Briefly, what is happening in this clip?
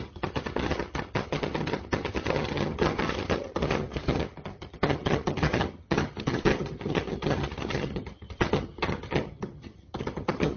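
A long string of firecrackers going off in rapid, continuous bangs.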